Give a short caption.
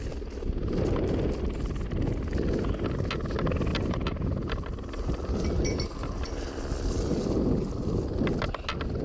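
AS350 helicopter's rotor and turbine running close by, its downwash buffeting the microphone with a heavy, steady rumble.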